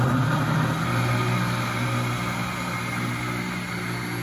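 Countertop blender running steadily at one speed, blending boiled potatoes with egg, warm milk, oil, sugar, salt and yeast into a liquid batter.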